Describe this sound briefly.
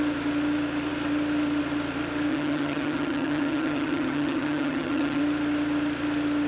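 A small gasoline engine runs steadily at one constant speed, giving an unbroken hum with a strong steady tone.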